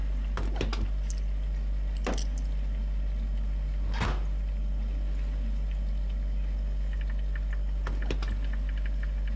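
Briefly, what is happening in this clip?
Steady low refrigerator hum with about fifteen sharp clicks and knocks at irregular intervals.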